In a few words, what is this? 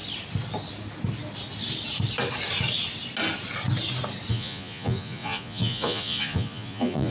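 ladle and pot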